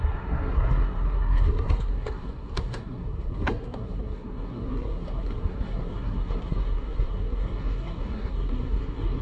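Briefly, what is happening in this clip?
Steady wind buffeting on the microphone and tyre rumble from a bicycle riding along a paved path.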